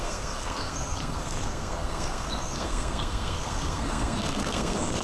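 Small songbirds chirping, many short high calls and quick twitters, with one thin, held high note near the end, over a low background rumble.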